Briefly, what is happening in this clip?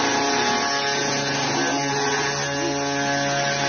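3018 desktop CNC router carving with a V-shaped bit. The spindle motor gives a steady hum, and the stepper motors whir as the gantry moves, their tones shifting with each move.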